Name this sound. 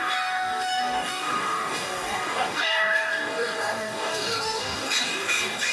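bell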